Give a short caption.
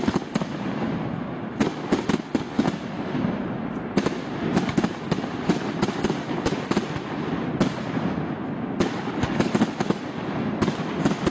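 Aerial fireworks bursting in a dense, unbroken run of bangs and crackle, with no pause throughout.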